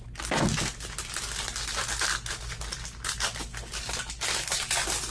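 Foil wrapper of a trading-card pack being torn open and crinkled by hand, with one short knock under half a second in.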